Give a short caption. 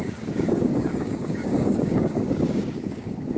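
Wind buffeting the microphone.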